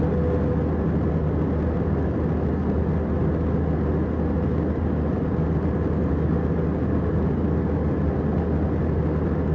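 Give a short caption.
Steady jet engine and airflow drone inside the cabin of an Airbus A319 in flight, a deep, unchanging roar.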